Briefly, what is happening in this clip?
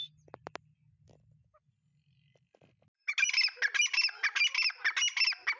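Grey francolin (teetar) calling loudly in three long bouts of rapidly repeated, high-pitched notes, with short pauses between the bouts.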